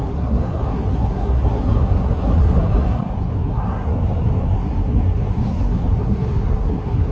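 Steady road and wind noise of a car travelling at highway speed, a dense low rumble, with a short rising-and-falling tone about three and a half seconds in.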